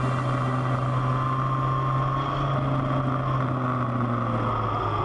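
Motorcycle engine running at a steady, even pitch while the bike cruises.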